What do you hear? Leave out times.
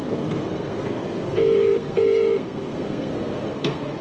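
UK telephone ringback tone.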